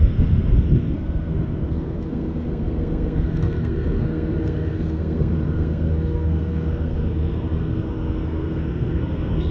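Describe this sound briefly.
A grey tabby cat purring steadily close up while it is stroked, a sign of contentment.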